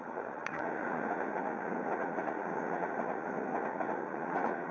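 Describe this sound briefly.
Tobu 100 series Spacia electric train passing beneath.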